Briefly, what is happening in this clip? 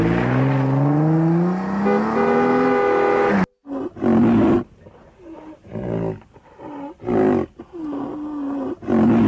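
A vehicle engine revving.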